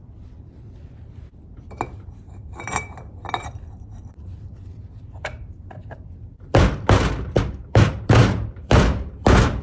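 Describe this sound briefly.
Metal parts and tools clinking and knocking on a Toyota HF2A transfer case as parts are fitted over its output shaft: a few light clinks.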